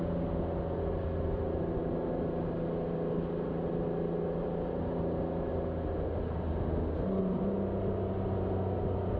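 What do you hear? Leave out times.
A motorcycle engine cruising steadily, heard from on board with wind and road noise.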